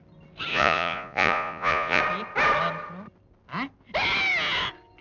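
Dogs barking, a run of about seven short barks in quick succession.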